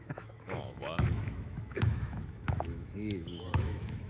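Basketball bouncing on a hardwood gym floor, a handful of separate bounces about a second apart, with short bits of voice between them.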